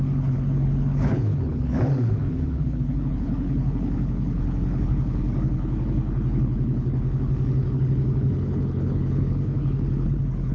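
A 1983 Honda CB1100F's inline-four engine running steadily, freshly dyno-tuned, with two quick throttle blips about one and two seconds in before it settles back to an even idle.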